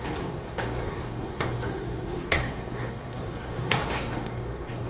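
Cables being handled and pulled through a computer case: scattered small clicks and short rustles, with one sharper click about two and a half seconds in and a little cluster near the end.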